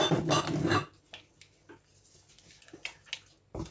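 Wooden spoon stirring thick, chunky tomato sauce in a pan: a wet squelching scrape lasting about a second, then a few faint knocks of the spoon near the end.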